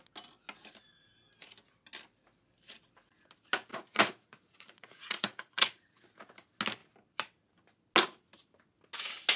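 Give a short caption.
Hand tools handled on pine boards at a workbench: scattered sharp clicks and taps of a metal square and tape measure, with a few short rubbing and scraping strokes.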